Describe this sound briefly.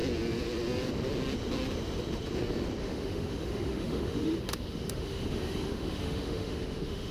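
2002 Honda CR250R's two-stroke single-cylinder engine being ridden hard on a motocross track, its pitch rising and falling over and over as the throttle is worked through the jumps.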